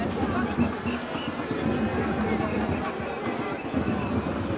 Soundscapes > Urban
Manifestation in Brussels / Siamo tutti antifascisti
13 th of February 2025, Brussels : national manifestation / demonstration for public services and purchasing power 13 février 2025, Bruxelles : manifestation / grève nationale pour les services publics et le pouvoir d'achat Recorded with Microphone = Sanken CMS-50 (MS) decoded in STEREO Recorder = Sound Devices MixPre 3 I REF = 25_02_13_13_04
streets, voices, demonstration